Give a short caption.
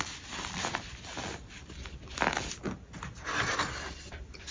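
Dry, chalky white blocks being crushed and crumbled, giving irregular crisp crunches and gritty crumbling.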